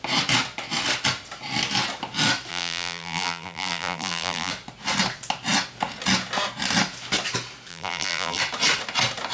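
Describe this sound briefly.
Small hand gouge carving a woodcut block.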